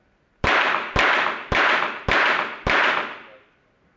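Five .22 Short rapid-fire pistol shots fired in quick series, a little over half a second apart, each trailing off in a short echo in the range hall.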